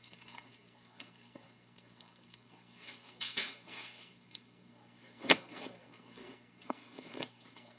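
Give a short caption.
Tortoise eating shredded yellow food in a plastic tub: irregular wet biting, crunching and tearing clicks.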